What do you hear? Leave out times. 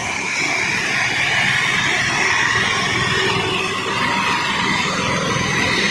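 Heavy rain pouring down steadily onto a flooded street.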